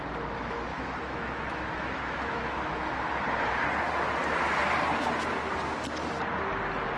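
Road traffic passing on a wet road: a steady hiss of tyres, swelling as a vehicle goes by close, loudest about four and a half seconds in.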